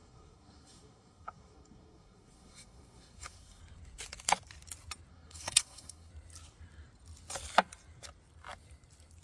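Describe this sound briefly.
Large kitchen knife chopping and cutting a raw rabbit into pieces on a wooden cutting board: irregular sharp chops and knocks as the blade strikes through bone onto the board, a dozen or so spread out, with a few louder strikes.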